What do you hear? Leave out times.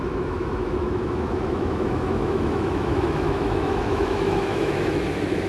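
PKP Intercity passenger coaches rolling past, their wheels clicking over the rail joints above a rumble. After a cut, an EP07 electric locomotive and its train run along the platform with a steady rumble and a hum that rises in pitch.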